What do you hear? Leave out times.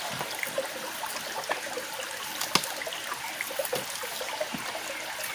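Small forest stream trickling over rocks, a steady hiss of running water. A few faint clicks of hands handling things.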